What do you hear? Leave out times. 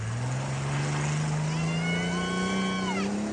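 A tough truck's engine under hard acceleration.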